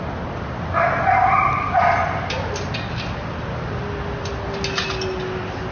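A dog barking: a drawn-out bark about a second in, followed at once by a short, sharp one.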